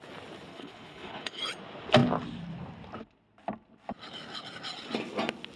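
Meat grilling over charcoal in a wire grill basket: a steady hiss broken by scattered clicks and knocks, with one loud metallic clank about two seconds in.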